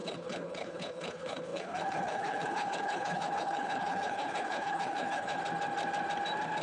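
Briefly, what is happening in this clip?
Electric sewing machine stitching through fabric and batting. After a few clicks and a brief burst.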